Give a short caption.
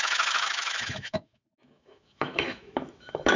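Ribbed aluminium housing cover of a Bosch GSH 5 E demolition hammer being scrubbed by hand with an abrasive pad.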